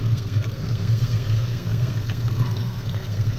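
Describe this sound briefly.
Tuna steaks sizzling in hot oil in a frying pan, a steady hiss over a steady low hum.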